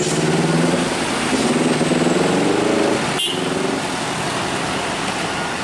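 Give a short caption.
Heavy trucks labouring up a steep wet mountain bend, engine pitch rising and falling, over a steady hiss of rain and tyres on the wet road.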